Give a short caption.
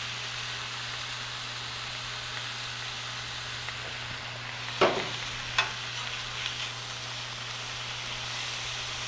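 Thinly sliced New York strip steak sizzling steadily on a Blackstone flat-top griddle.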